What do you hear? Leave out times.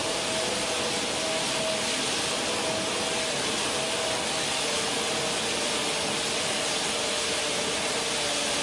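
Vertical screw unloader running steadily as its rotating intake head digs into loose bulk material: an even hiss with a steady hum.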